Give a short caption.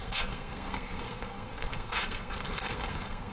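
Ears of shucked corn being set one by one into an aluminum steamer pot.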